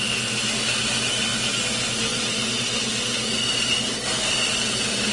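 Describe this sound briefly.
Bandsaw cutting into a block of 4x4 softwood post: a steady hiss of the blade through the wood with a high whine over the hum of the running motor.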